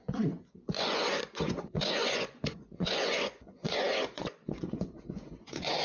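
Clear packing tape being pulled off a handheld tape-gun dispenser onto a cardboard box, in about five rasping pulls of half a second to a second each.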